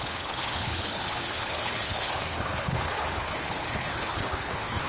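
Steady outdoor background noise: a high hiss that fades after about two and a half seconds over a low rumble, with one soft thump about three seconds in.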